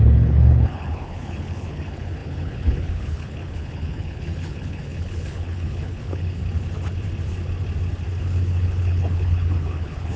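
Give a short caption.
Vehicle engine idling.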